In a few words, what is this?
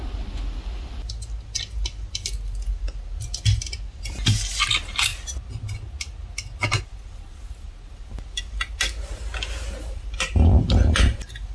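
hand tools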